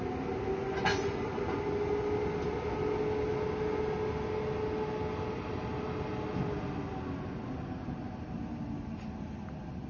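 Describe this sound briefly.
Electric locomotives standing at a station, their running machinery giving a steady hum and whine.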